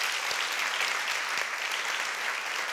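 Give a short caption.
A large seated group applauding.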